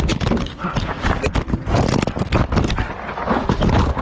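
Running footsteps on dirt, a quick, uneven series of knocks and thuds.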